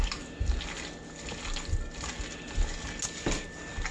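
A hand squishing and kneading a wet raw ground-turkey mixture in a glass bowl, with soft, irregular thuds and a few faint clicks.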